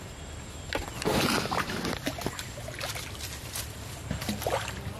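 A hooked fish splashing at the surface of a pond at the end of a fishing line: a sharp slap about a second in, then a second of splashing, and a few smaller splashes after.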